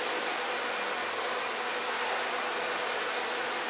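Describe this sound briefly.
Machinery running.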